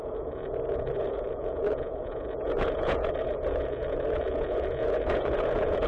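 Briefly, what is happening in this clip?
Wind rushing over an action camera's microphone during a bicycle ride: a loud, steady, muffled rumble, with small knocks and rattles from the bike scattered through it.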